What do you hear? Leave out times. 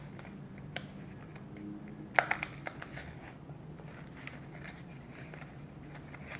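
Paper building pieces being handled and hooked together: light crinkling and small clicks.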